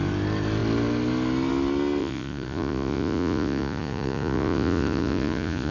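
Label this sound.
dirt bike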